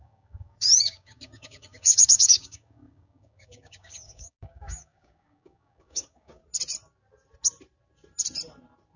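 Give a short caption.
Male olive-backed sunbird singing.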